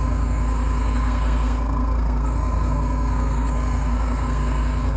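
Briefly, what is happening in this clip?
Airbrush spraying paint at about 15 psi.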